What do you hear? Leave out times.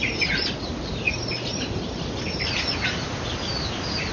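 Baby chicks peeping faintly.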